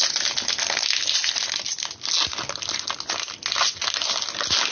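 Foil wrapper of a Pokémon TCG booster pack crinkling as it is handled and opened: a continuous run of fine crackles.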